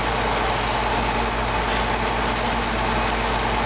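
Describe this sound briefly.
Heavy engine idling: a constant, unchanging drone with steady humming tones.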